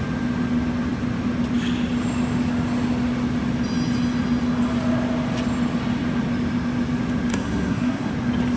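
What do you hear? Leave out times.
OMP Prealpine NS-300 gap-bed lathe running with a steady mechanical hum from its drive and headstock gearbox, with a few sharp clicks.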